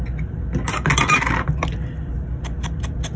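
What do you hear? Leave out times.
Foam ink dauber rubbing and dabbing against the edge of a cardstock piece, with paper rustling: short scrubbing passes.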